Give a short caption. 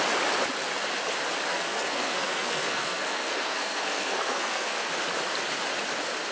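Steady rushing of a fast-flowing stream tumbling over rocks.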